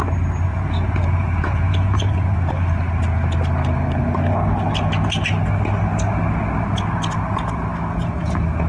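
Tennis ball struck back and forth in a long baseline rally: sharp pops of racket on ball, with ball bounces between them, about every second or so, some nearer and louder than others. A steady low hum runs underneath.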